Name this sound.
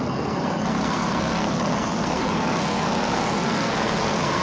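kart engine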